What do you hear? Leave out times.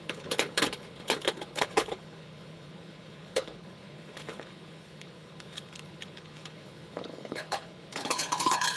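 Tabletop gas burner running steadily under a kettle, with metal clinks, taps and knocks as coffee gear is handled.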